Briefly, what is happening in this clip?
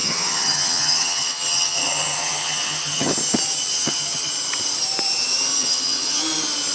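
Hexacopter drone's six electric motors and propellers whining in flight.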